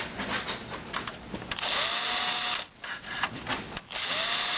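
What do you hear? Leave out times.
Cordless power screwdriver backing out a laser printer's fuser mounting screws.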